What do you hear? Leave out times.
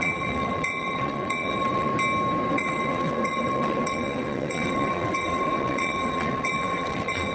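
Diesel switcher locomotive running by at low speed.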